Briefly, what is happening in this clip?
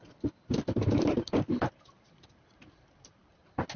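Half-inch PVC pipes and elbow and tee fittings handled and pushed together on a wooden tabletop: irregular plastic clicks, knocks and scrapes, with a couple of short pauses.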